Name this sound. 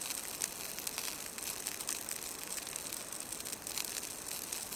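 frying pan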